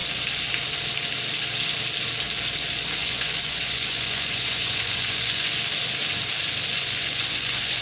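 Floured chicken strips deep-frying in a skillet of hot grease, a steady sizzle.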